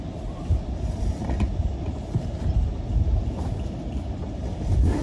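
Wind rumbling on the microphone in uneven gusts, with a few light knocks as camping gear is handled at the back of a car. The gusts swell louder near the end.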